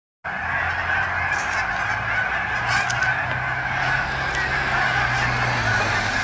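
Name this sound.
outdoor ambience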